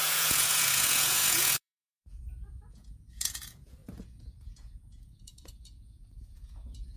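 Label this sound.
angle grinder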